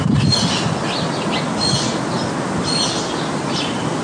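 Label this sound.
squirrel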